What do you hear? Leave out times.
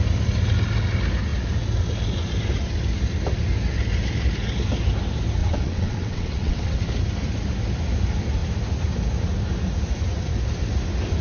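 Union Pacific freight train passing at close range.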